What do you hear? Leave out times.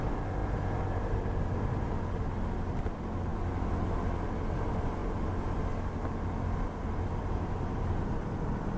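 Suzuki Address 110 scooter's single-cylinder engine running at a steady cruising pace, picked up by a camera mounted on the scooter, with road and wind noise under it.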